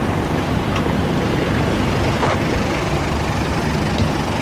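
Steady low rumble of background noise, with one sharp knock about two and a half seconds in.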